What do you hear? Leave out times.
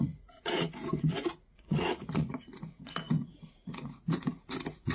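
Metal scraper blade scraping across a wooden part in short, irregular strokes, with frequent sharp clicks and knocks of the tool and wood against the bench.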